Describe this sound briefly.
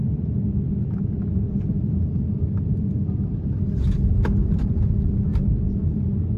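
Steady low rumble inside an Airbus A350-900 cabin while taxiing, with the Rolls-Royce Trent XWB engines at idle and a steady hum.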